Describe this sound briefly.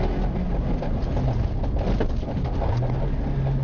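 Citroën C2 rally car's engine running hard from inside the cockpit, its note falling and rising with throttle and gear changes over a constant rush of tyre and gravel noise.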